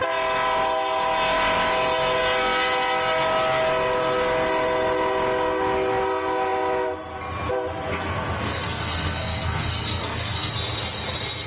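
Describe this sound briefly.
A diesel freight locomotive's air horn sounds a series of blasts: two long, two shorter.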